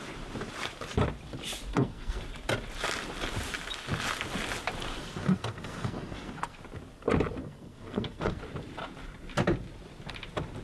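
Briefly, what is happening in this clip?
A run of scattered clicks and knocks.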